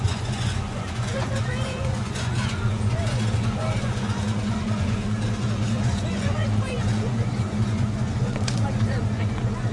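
Steady low hum of parade vehicles' engines as they roll slowly past, with people talking in the background.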